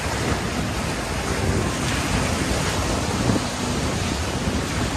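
Wind gusting against the microphone over a steady wash of sea surf.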